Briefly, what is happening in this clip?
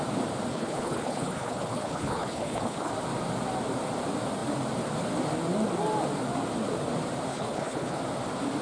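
Steady rush of water splashing into a pool, with people's voices chattering over it.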